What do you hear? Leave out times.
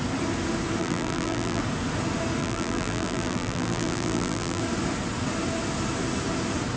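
Automatic spray painting machine for cabinet doors running: a steady mechanical drone.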